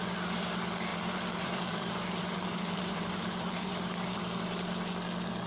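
Sliced onions sizzling in hot oil in an aluminium pressure cooker, with a spatula stirring and scraping now and then, over a steady low hum.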